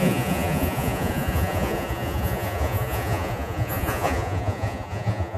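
Shin-Keisei Line electric train pulling out of the station and running away along the track, its rumble and wheel-on-rail noise slowly fading as it recedes.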